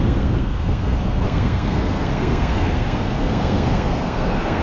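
Steady wind buffeting the microphone over the continuous rush of surf breaking on the beach.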